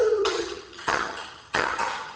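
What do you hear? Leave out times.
Ping-pong ball struck with paddles and bouncing on the table.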